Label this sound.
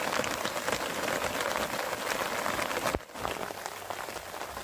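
rain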